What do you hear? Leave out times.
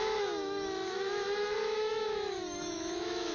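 Brushless motors and propellers of an FPV racing quadcopter, heard from its onboard camera, whining in several close pitches that constantly rise and fall as the throttle changes in fast, low flight.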